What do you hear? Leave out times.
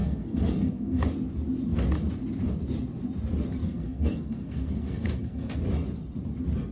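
Narrow-gauge railway carriage running along the track, heard from inside: a steady low rumble of wheels on rail.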